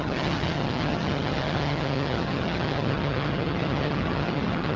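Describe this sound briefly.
Snowmobile running steadily along a trail at speed, a continuous rushing drone.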